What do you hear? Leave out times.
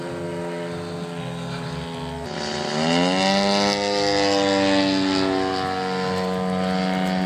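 DLE 111 twin-cylinder two-stroke gas engine of a large RC Yak aerobatic plane in flight, running steadily.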